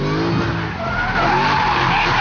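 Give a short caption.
A drift car's engine revving up and down while its tyres squeal and skid through a drift.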